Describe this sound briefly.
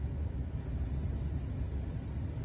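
Steady low rumbling noise on the flight deck of an Airbus A320 in flight during its descent.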